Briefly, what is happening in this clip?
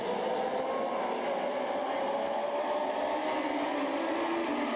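A pack of dwarf race cars running on an asphalt oval, their motorcycle engines sounding together in several overlapping tones that climb as the cars accelerate.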